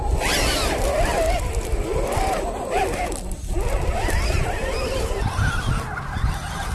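Electric motor and gearbox of an RC scale crawler truck whining as it climbs a muddy clay slope, the pitch rising and falling with the throttle.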